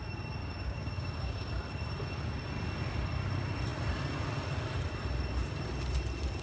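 Steady low background rumble with a faint, thin high whine held steady above it; no distinct event stands out.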